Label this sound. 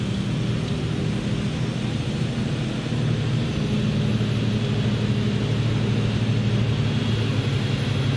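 forage harvester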